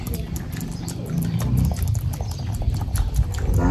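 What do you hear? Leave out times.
Soft, scattered clicking and picking of a macaque grooming the hair on a man's arm.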